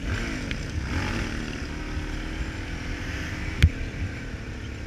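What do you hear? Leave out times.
Suzuki DR-Z400E single-cylinder four-stroke dirt bike engine running under way, its revs rising and falling several times as it accelerates through the gears. A low rush and scattered knocks and clatter run underneath.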